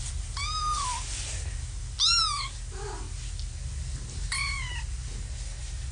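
Three-week-old kitten mewing four times in thin, high cries that rise and fall, the third the loudest.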